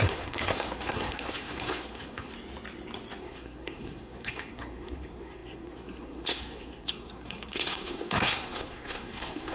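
Close-up chewing of a forkful of a rice, meat and salsa bowl, with scattered crunches and a few sharp clicks, the loudest near the end.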